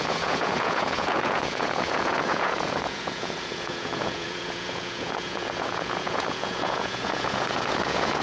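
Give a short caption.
Wind buffeting the microphone of a moving Yamaha motorcycle, with the bike's engine running underneath.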